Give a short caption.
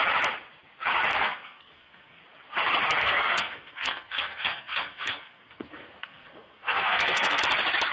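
Automatic gunfire from an assault rifle in bursts.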